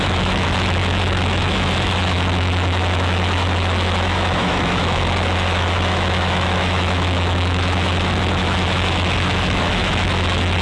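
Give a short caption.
Align T-Rex 450 electric RC helicopter's rotor and motor in flight, heard very loud from a camera mounted on the helicopter: a steady low drone with a strong hum and a thick rushing wash over it, unchanging throughout.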